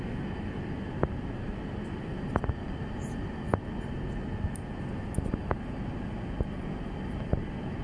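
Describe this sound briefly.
Haircutting scissors snipping through hair in scattered short clicks, some in quick runs, over a steady background hum.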